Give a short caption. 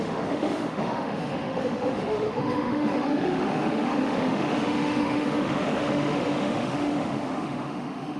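An LHB-coached electric express train running past close to a platform: steady rumble and wheel clatter over the rail joints, with a low steady hum.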